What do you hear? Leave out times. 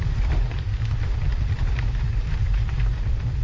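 Schwalbe Marathon Winter Plus studded bicycle tyres rolling over snow and ice with a dense, continuous crackle, under a steady low wind rumble on the bike-mounted action camera's microphone.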